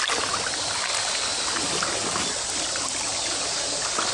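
Small waves washing against a rocky shoreline: an even watery noise with a few faint ticks.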